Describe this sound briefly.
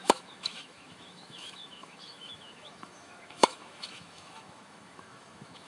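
Tennis racket strings striking the ball on forehand swings.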